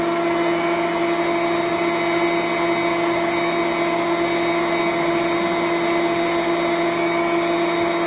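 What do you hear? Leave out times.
Small reverse-osmosis machine processing maple sap: its electric pump hums steadily at one pitch over an even hiss, running under pressure as concentrate flows.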